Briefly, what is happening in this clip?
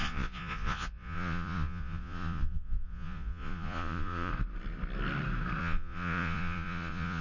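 Motocross bike engine heard from on the bike, revving hard under race throttle. Its pitch rises and falls over and over as the rider shifts and rolls on and off between corners and jumps, with brief cuts where the throttle is shut.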